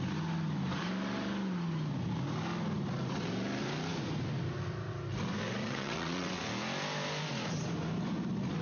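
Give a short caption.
Tube-chassis rock buggy's engine revving up and down over and over as it claws up a steep rock and dirt ledge under load.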